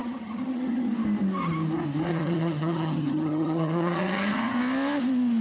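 Osella PA9/90 sports prototype's racing engine revving up and down hard through a cone slalom, its pitch climbing for over a second and then dropping sharply about five seconds in.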